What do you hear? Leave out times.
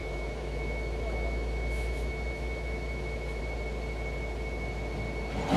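Crawler crane's diesel engine running steadily at a construction site, with a constant high whine over a low rumble.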